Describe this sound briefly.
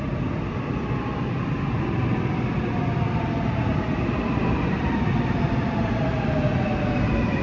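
Seoul Subway Line 7 electric train pulling into the station and braking to a stop.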